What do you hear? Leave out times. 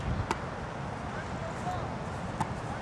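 Open-field ambience.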